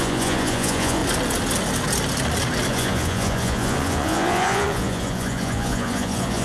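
A car engine revving over a loud, steady low rumble, its pitch rising briefly about four and a half seconds in.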